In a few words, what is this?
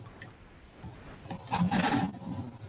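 mouse click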